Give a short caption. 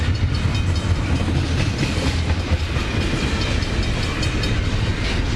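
A long double-stack intermodal freight train's loaded container well cars rolling past close by. It makes a loud, steady rumble of steel wheels on rail, with clickety-clack from the wheels over the rail joints.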